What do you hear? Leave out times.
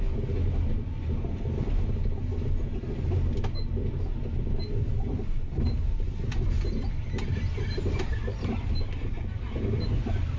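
Road vehicle driving through city traffic: a steady low rumble with engine pitch rising and falling.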